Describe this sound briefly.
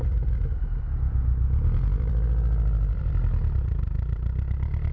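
2011 Subaru WRX STI's turbocharged flat-four exhaust note through an Invidia Q300 cat-back exhaust, heard close at the tailpipes while driving: the pitch climbs with the revs and drops back at each upshift, several times over, with short hissing bursts at some of the shifts.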